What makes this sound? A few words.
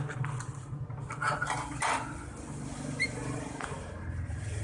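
bulbul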